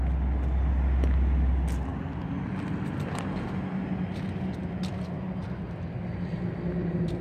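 Steady low vehicle engine hum that drops away sharply about one and a half seconds in, leaving a fainter steady hum, with light footsteps crunching on gravel.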